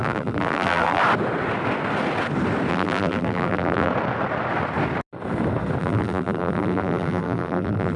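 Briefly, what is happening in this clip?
Loud, steady rush of wind on the microphone of a phone carried on a moving motorbike.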